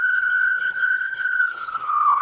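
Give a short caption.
A faint wailing siren.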